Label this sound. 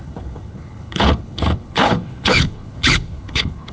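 cordless drill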